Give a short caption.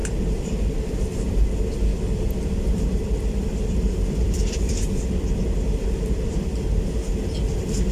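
Cabin noise of an Airbus A320neo taxiing: a steady engine hum with a constant tone over a low, even rumble from the aircraft rolling along the taxiway.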